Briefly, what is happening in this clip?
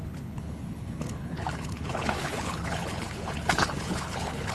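Stingrays splashing and sloshing in shallow sea water as they take food from a man's hands.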